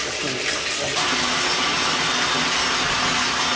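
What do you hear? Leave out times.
Water pouring in a strong stream from a pipe into a half-filled inflatable paddling pool, splashing steadily.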